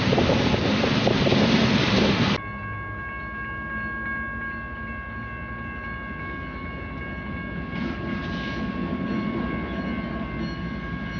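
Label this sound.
freight train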